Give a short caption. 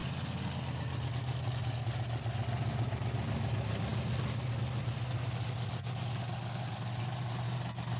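Monster truck engine running at a steady, loud idle.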